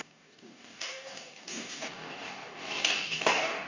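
A small 3D-printed plastic cart rattling and clattering down a roller coaster track made of craft sticks. The clatter starts about a second in and grows loudest near the end.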